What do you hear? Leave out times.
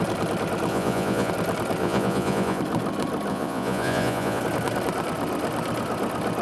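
Bernina sewing machine running fast while free-motion quilting, the needle stitching rapidly with a steady motor whine that rises and falls a little as the speed changes.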